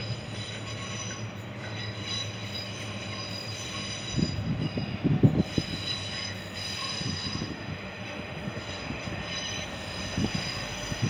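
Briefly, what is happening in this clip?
Southern Class 377 Electrostar electric multiple unit approaching over curved track, its wheels squealing high-pitched with clicks over the rail joints and points.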